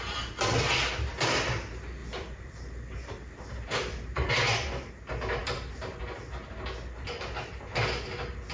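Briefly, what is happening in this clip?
Hands working on the TV's LED backlight strips and panel during a backlight replacement. There are a few sharp clicks and knocks.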